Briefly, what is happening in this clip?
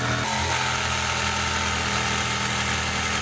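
A power tool working wood, running continuously with a steady machine hum under the noise of the cut or sanding; its tone shifts abruptly a few times.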